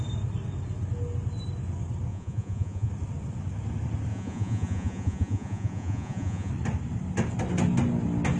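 Heavy logging truck's engine rumbling steadily as the loaded semi drives past; from about seven seconds in its engine note comes through more clearly, with a few sharp knocks.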